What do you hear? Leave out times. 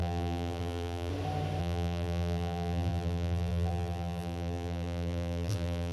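A 6.0-litre V8 gas engine in a Chevrolet Silverado 2500 catches and runs at idle, heard from inside the cab as a steady low hum.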